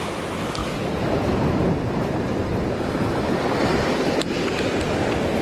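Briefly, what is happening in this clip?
Sea swell surging and breaking against shoreline rocks, a continuous rushing wash of surf, with wind buffeting the microphone.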